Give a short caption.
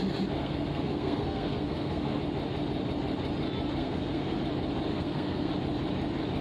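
Diesel locomotive's engine running under power as the train pulls slowly away, a loud steady drone.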